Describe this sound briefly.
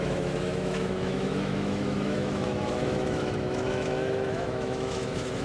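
Many snowmobile engines running together as a column of sleds passes.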